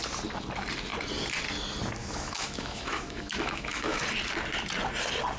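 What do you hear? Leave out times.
Two people eating a wet rice-and-pork-porridge meal with their hands from steel plates: noisy chewing and mouth sounds, with scattered sharp clicks and smacks.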